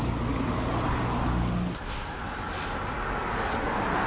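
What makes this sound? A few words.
car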